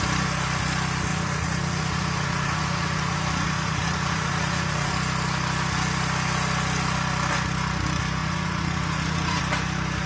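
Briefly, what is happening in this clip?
Earthquake Victory rear-tine tiller's 196 cc Kohler single-cylinder engine being pull-started.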